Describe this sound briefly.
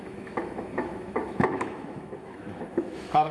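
Scattered light clinks and knocks of a metal theodolite being handled and settled into its wooden storage box.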